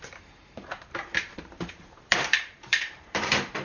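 Craft supplies being handled on a tabletop: a plastic scoring board and cardstock are moved and set down, giving a scattered series of light knocks and taps that grow louder and more frequent about halfway through.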